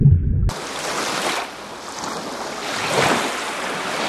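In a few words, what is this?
sea waves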